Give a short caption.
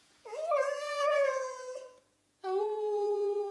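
A dog howls three long howls, each sliding slowly down in pitch.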